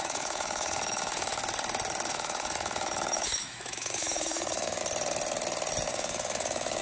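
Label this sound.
jackhammer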